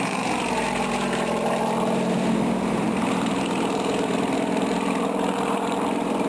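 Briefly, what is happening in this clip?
A light propeller plane's piston engine at full takeoff power, growing louder as the plane accelerates and climbs past.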